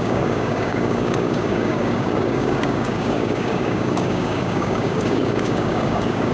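Motorboat engine running steadily, a low even hum with no change in speed.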